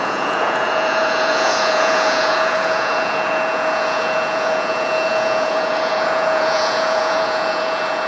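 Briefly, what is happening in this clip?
Jet engines of a Boeing 757 airliner landing: a steady rush with two held whining tones.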